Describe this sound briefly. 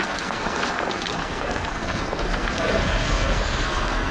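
Ice hockey skate blades scraping and gliding on the ice, heard from a camera worn by the skating referee.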